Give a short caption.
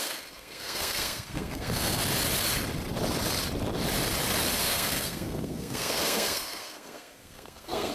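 Rushing wind on the skier's camera microphone mixed with the hiss of skis sliding over groomed snow, swelling and fading in surges.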